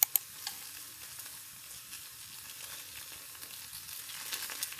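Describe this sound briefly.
Cubes of food frying in oil in a small square pan, a steady sizzle, with a few sharp clicks of chopsticks against the pan as the pieces are turned over.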